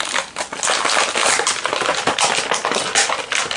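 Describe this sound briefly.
Clear plastic blister packaging being pried apart and crushed by hand: a dense, continuous crackling and crinkling of stiff plastic.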